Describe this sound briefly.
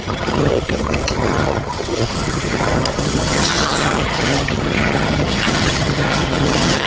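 Skis sliding and turning through snow, a hiss that swells and fades with each turn, with wind rumbling on the microphone.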